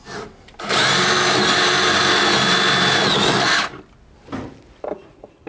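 DeWalt cordless drill boring holes up through a wooden cabinet bottom. One run stops just after the start; a second run goes steadily for about three seconds and winds down. Faint taps and handling follow.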